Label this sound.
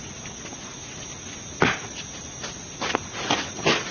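knocking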